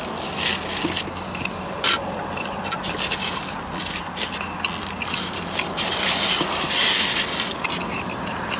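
Eating sounds: chewing buttered toast, with plastic fork and knife scraping and clicking against a styrofoam takeout container, over a steady low hum. One sharper click comes a little under two seconds in.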